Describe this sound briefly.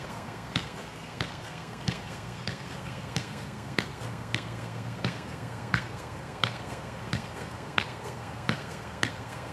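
A size one soccer ball being juggled on the foot.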